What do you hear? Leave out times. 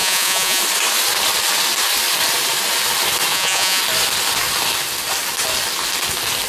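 Dried red chillies, urad dal, curry leaves and tamarind sizzling in hot sesame oil in a small iron kadai, stirred with a metal ladle that clicks and scrapes against the pan now and then.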